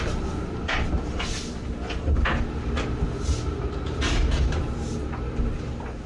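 Wooden kitchen cabinet doors being handled: a sharp click about half a second in, a few faint knocks and shuffles, then a louder click at the very end as a cabinet door is opened.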